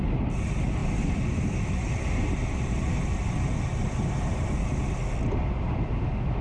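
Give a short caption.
A road bicycle riding along, its tyre noise mixed with steady wind rushing over the handlebar-mounted camera's microphone. The highest part of the hiss drops out and comes back abruptly several times.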